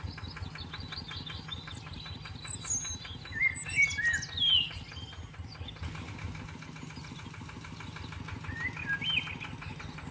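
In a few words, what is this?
tractor engine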